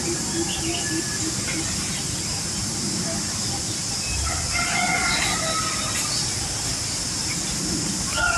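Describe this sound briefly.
Outdoor ambience with scattered short calls.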